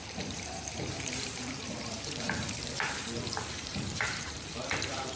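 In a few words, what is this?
knife chopping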